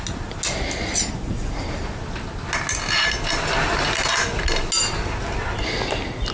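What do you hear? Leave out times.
Aluminium antenna parts of an Arrow three-element 2 m Yagi being handled: the boom set down and arrow-shaft elements fitted into it, giving scattered metallic clicks, taps and rattles.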